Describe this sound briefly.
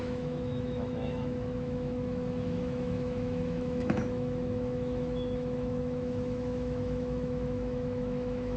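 Scattered metal clinks of wrenches and a collet nut as the bit is changed on a CNC router spindle.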